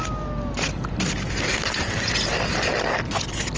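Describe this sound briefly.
Stray cats meowing and squabbling.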